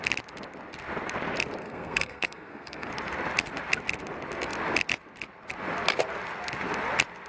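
A road racing bicycle rolling at speed in a pack: a steady rushing noise of air and tyres on asphalt, with frequent sharp, irregular clicks and rattles from the bike and its camera mount.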